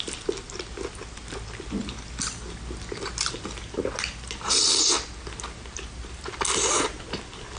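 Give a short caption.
Close-up eating sounds of a person biting into and chewing braised pork knuckle. There are irregular sharp bites and mouth sounds throughout.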